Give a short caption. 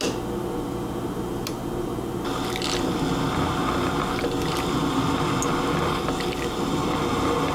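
Ninja 12-cup drip coffee maker starting its brew.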